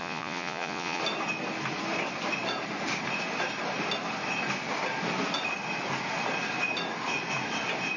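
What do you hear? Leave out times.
Wine bottling line running: glass bottles clinking and knocking as the filler and rotary capper move them along, over a steady machine noise with a high whine.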